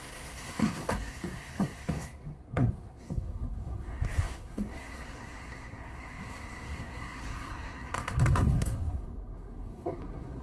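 Toy radio-controlled monster truck driving, its small electric motor and gears whirring, with scattered clicks and knocks and a louder clatter of knocks about eight seconds in.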